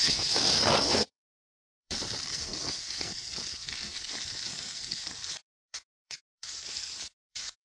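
Rushing noise of wind on the microphone and skis sliding over snow during a downhill run. It is loud and cuts out abruptly to silence several times.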